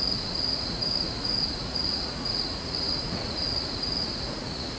Soundscapes > Nature
Evening countryside atmosphere with crickets. Field recording on the island of Ikaria, Greece.